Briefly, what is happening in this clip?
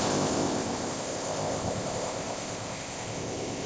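Small sea waves breaking and washing up the shore.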